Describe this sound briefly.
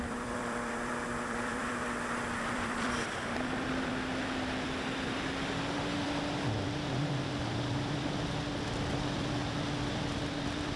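Carbon-Z Cub RC plane's electric motor and propeller heard from its onboard camera: a steady motor tone over the rush of airflow.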